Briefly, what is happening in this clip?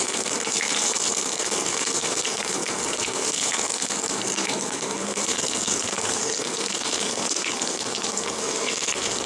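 Breaded chicken nuggets sizzling and crackling as they fry in hot oil in a frying pan.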